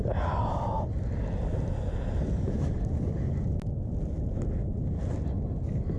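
Wind buffeting the microphone, a steady low rumble, with a short vocal sound about half a second in.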